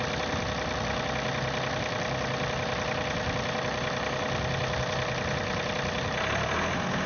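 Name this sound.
tractor engine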